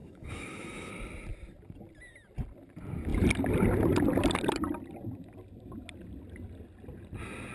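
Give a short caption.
Scuba diver breathing through a regulator, heard through a GoPro dive housing: a short wheezy inhale.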